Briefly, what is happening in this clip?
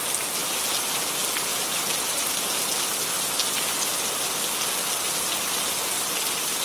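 Steady rain, a dense even hiss with faint scattered drop ticks.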